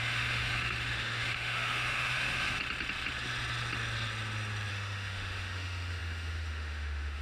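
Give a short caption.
Go-kart engine heard from onboard, with wind noise.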